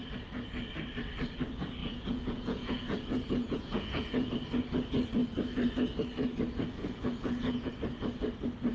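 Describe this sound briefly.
Steam train running on the line.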